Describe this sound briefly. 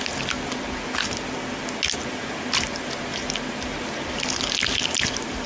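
Clear borax slime being stretched, pressed flat against a glass tabletop and squeezed in the hands, making wet, sticky clicks and pops.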